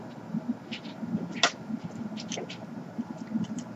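Small clicks and taps of a laptop motherboard and metal tweezers being handled on a workbench, about ten in all, the loudest about one and a half seconds in, over a faint low hum.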